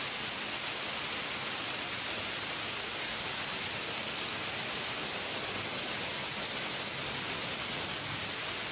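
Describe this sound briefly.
Cave waterfall: water pouring in many streams from the rock overhead and splashing into a pool below, a steady, even rush.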